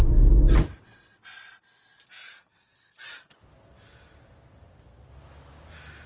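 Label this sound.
breathing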